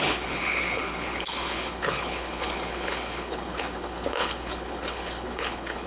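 Messy open-mouthed chewing with wet lip smacking of fufu and egusi soup: irregular sticky smacks and clicks, the sharpest right at the start and about one and a half seconds in.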